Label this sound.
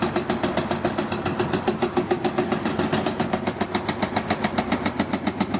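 hydraulic breaker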